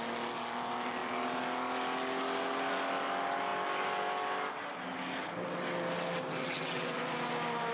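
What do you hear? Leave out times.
Several historic racing cars' engines running hard one after another through a bend, their notes overlapping and rising and falling with throttle and gear changes.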